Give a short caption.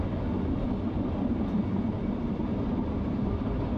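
A vintage Manx Electric Railway electric tramcar running along narrow-gauge track, heard from aboard: a steady rumble of wheels on rails.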